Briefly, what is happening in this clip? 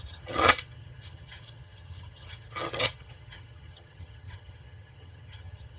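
Alcohol marker tip rubbing on small paper cut-outs as stamped leaves and flowers are coloured in: faint strokes.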